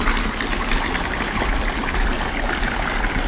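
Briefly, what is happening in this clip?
Water running and trickling steadily, with a dense patter of small drips and splashes.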